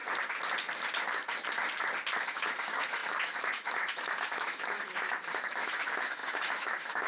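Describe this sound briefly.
Audience applauding: dense, steady clapping from many hands throughout.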